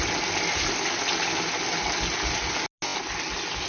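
Thick chicken curry gravy simmering and bubbling in a pan as it is stirred with a wooden spatula, with soft irregular low thuds. The sound drops out for an instant about three seconds in.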